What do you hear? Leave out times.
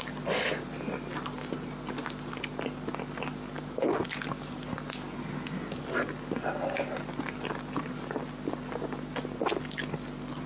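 Close-miked eating of chocolate ice cream cake.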